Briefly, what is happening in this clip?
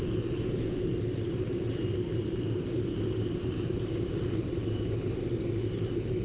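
Helicopter running on the ground, its turbine engine and turning rotor making a steady low drone.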